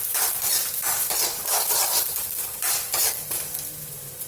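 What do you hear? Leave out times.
Whole coriander seeds and dried fenugreek leaves (kasuri methi) sizzling in a little hot oil in a kadhai, stirred with repeated scraping strokes against the metal pan.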